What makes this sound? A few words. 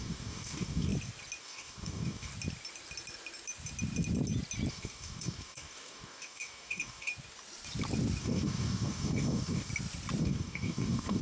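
bell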